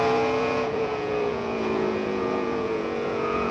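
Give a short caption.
On-board sound of a NASCAR Busch Series stock car's V8, its note falling steadily as the car slows.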